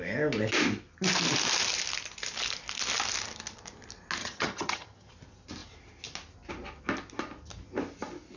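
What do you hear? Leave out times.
Plastic packaging crinkling and tearing as a boxed plastic portable washing machine is unpacked, with many knocks and clatters of its plastic parts being handled.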